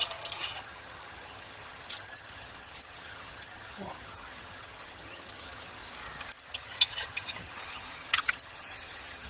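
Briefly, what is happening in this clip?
Irregular crackling and sharp clicks from cooking at a wood-fired hearth with clay pots, scattered unevenly throughout.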